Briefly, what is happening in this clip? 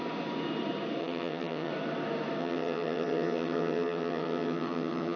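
Busan Metro Line 2 train running, heard from inside the passenger car: a steady rumble of wheels and track.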